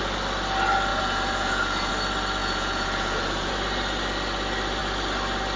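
Kioti CK4020 compact tractor's diesel engine running at a steady low idle as the tractor creeps forward with its pallet forks. A faint thin whine starts about half a second in.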